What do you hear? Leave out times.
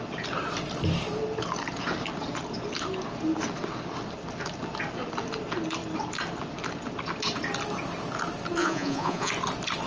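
Close-miked chewing and biting of buffalo chicken wings: a scatter of short, sharp, wet mouth clicks and smacks.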